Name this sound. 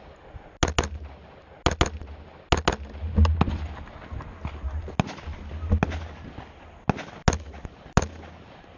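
rifle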